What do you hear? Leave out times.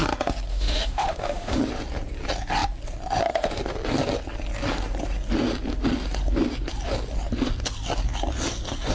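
Frost-coated refrozen ice being bitten and chewed in the mouth, a continuous run of sharp crunches and crackles picked up close by a clip-on microphone.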